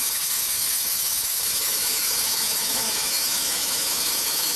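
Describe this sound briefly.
Large vertical band saw running, its blade cutting lengthwise through a thick slab of koroi wood: a steady hiss over the machine's drone.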